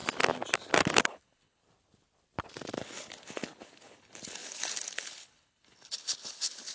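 Dry fallen leaves crunching and crackling underfoot in a quick run of steps over the first second and a half. After a short pause comes softer, uneven rustling of leaf litter being disturbed close to the ground.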